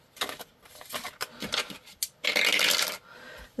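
Two ten-sided dice being rolled, rattling down a dice tower and clattering into its tray in one brief burst a little past halfway, after a few faint clicks as they are picked up.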